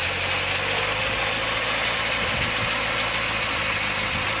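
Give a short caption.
Small engine on a homemade rotor machine running rough and low.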